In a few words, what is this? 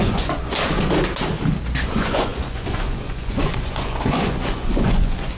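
footsteps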